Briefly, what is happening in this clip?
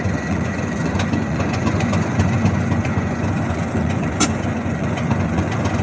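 Class 73 electro-diesel locomotive idling with a steady low running hum and a thin high whine.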